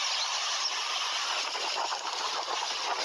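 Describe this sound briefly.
Strong thunderstorm wind gusting through leafy trees: a loud, steady rushing of thrashing leaves.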